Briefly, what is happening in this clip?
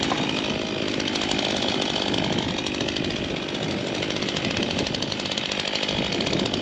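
STIHL MS251 two-stroke chainsaw cutting through a dry dead log at full throttle.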